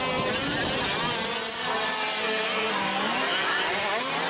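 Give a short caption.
Several 1/5-scale gas RC trucks with small two-stroke engines revving up and down together while racing, their pitches rising and falling and overlapping.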